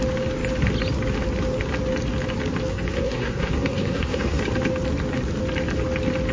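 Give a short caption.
A flock of Eurasian tree sparrows pecking seed off a plastic feeding tray: a rapid, irregular patter of small beak taps and clicks, with a faint steady hum underneath.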